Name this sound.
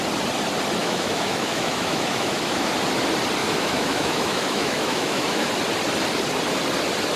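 waterfall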